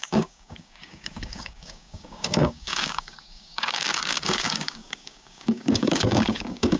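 Plastic zip-top bag crinkling and rustling as it is handled, then the lid of a plastic cooler opening and a run of sharp clacks as bottles and items are put inside it, about two-thirds of the way in.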